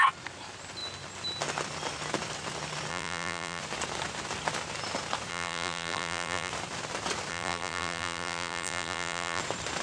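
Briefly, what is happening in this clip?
Turkey calling.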